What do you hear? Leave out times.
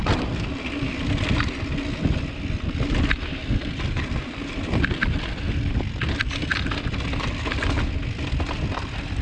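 Mountain bike riding over a dirt singletrack: wind buffeting the camera microphone over a constant rumble of tyres on dirt, with frequent sharp clicks and rattles from the bike as it goes over roots and rocks.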